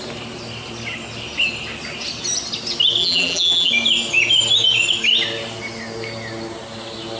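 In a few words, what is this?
bird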